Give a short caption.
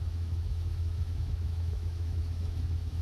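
Outboard motor of a coaching launch running steadily at cruising speed, a constant low hum, under wind and water hiss.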